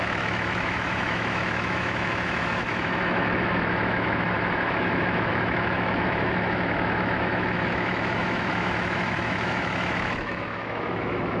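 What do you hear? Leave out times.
Heavy diesel engine of a Kenworth semi truck running with no mufflers, idling steadily: a loud, even exhaust note with a constant low drone.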